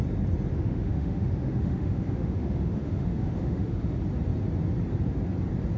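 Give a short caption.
Steady low rumble of a jet airliner's engines and airflow heard from inside the cabin during the descent on approach.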